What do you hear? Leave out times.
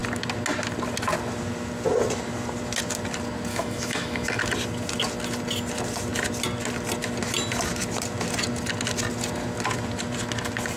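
Irregular small metallic clicks and taps of hands and a nut driver working a battery terminal bolt and the ring terminal of a power lead, over a steady low hum.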